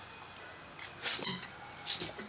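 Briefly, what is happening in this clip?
Dog sniffing close up: a few short, sharp sniffs and snuffles.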